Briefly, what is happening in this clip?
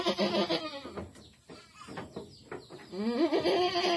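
Goat doe in difficult labour bleating.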